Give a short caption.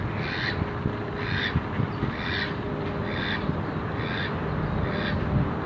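White domestic ducks quacking.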